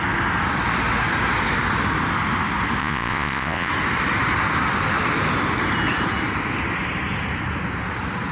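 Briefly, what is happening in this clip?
City street traffic: a steady wash of cars running and passing on a busy road.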